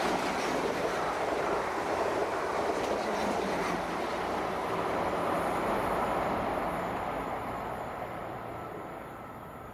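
Passenger train running on the main line through the station, a loud steady rumble of wheels on rails that fades away over the last few seconds as it recedes.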